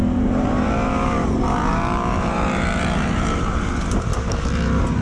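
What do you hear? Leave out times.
ATV engine pulling away and accelerating along the trail.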